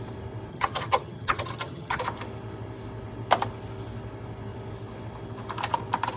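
Keystrokes on a Tandy (TRS-80) Model 102's built-in keyboard, typed in short bursts with pauses between: a username and then a password being entered at a login prompt.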